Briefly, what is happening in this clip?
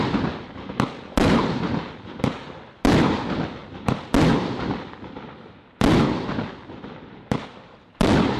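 Celtic Fireworks 'Purple Plums' firework cake firing shot after shot in steady succession.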